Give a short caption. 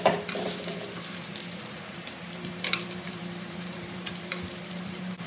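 Kebab aroog patties sizzling in hot oil in a non-stick frying pan.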